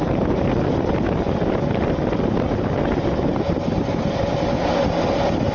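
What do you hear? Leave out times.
A 1971 McGraw Edison Thomas Edison 6000 BTU window air conditioner running on cool: a steady hum under the rush of its fan's air, which buffets the microphone in a rough, fluttering way.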